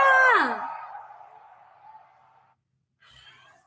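A young woman's drawn-out, delighted exclamation, its pitch sliding steeply down as it ends about a second in, trailing off into a fading hiss; a faint breath follows near the end.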